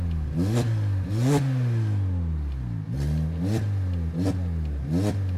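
Hyundai i40's 2.0-litre naturally aspirated four-cylinder engine being free-revved while parked, in about eight quick blips. Each blip climbs sharply and drops back. The exhaust has both catalytic converters removed and replaced with flame arrestors.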